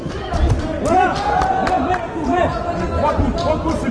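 Boxing crowd and ringside voices shouting during a flurry of action, with a few sharp thuds of blows landing.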